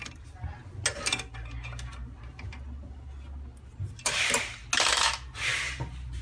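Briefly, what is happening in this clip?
Metal parts and tools clinking and rattling in a string of short, irregular knocks and scrapes as a black housing is taken apart by hand, over a steady low hum.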